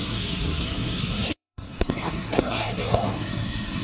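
Steady drone of a distant helicopter's engines and rotor, which cuts off abruptly about one and a half seconds in. After a short gap, people's voices come in over a continuing steady background drone.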